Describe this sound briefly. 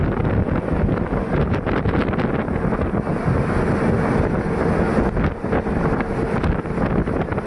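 Wind rushing over the microphone of a camera carried in a moving vehicle, a loud steady rumble with road noise under it.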